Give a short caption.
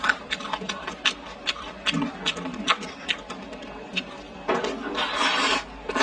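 Close-up eating sounds: chewing, lip smacks and small clicks of wooden chopsticks on a ceramic rice bowl, coming quickly and irregularly.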